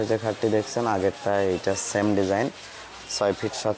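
A man's voice talking in short running phrases, with a brief pause about three seconds in.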